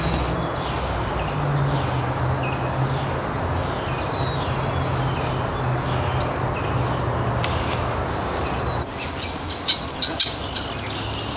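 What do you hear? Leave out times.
Small birds chirping and whistling over a steady background.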